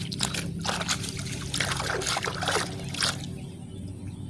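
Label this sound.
water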